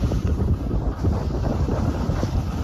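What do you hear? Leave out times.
Wind buffeting the microphone of a skier filming on the move, with skis scraping over chopped-up snow; the rush rises and falls in surges as the skier turns.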